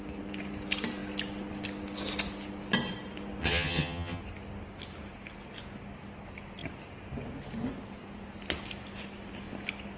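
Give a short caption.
Metal spoons clinking and scraping against china bowls and plates, in scattered irregular taps, over a low steady hum.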